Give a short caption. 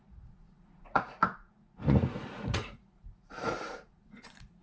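Metal spoon and fork scooping guacamole out of a glass mixing bowl: a run of short scrapes and sharp clinks of metal on glass.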